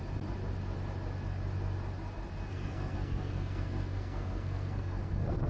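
Small motor boat's engine running steadily under way, a low even drone. A brief louder burst of noise rises and falls just before the end.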